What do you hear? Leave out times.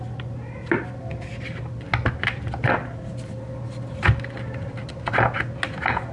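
Scattered clicks and knocks of steel tool pieces against a hard plastic tool case as a tool is worked loose from its moulded slot.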